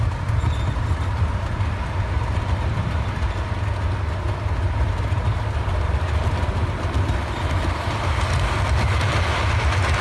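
Model passenger train running on the layout's track, its wheel and running noise growing louder from about seven and a half seconds in as it approaches and passes, over a steady low hum.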